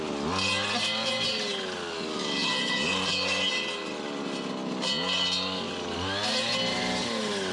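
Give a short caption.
Two-stroke brushcutter engine running hard, its pitch dipping and recovering again and again as the blade bites into thick brush. The strained note comes from the thick stalks, not from the blade striking the soil.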